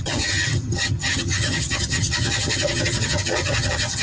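Soft pastel pencil scratching over paper in short, repeated back-and-forth strokes, about two to three a second, as a small patch of colour is filled in and blended.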